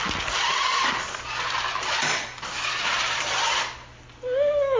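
Small electric motor of a radio-controlled monster truck whirring as the truck drives across a tile floor, with a sharp knock about two seconds in. Near the end a pitched voice starts, rising and falling.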